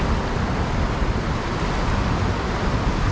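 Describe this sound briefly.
River whitewater rushing around an oar raft running a rapid.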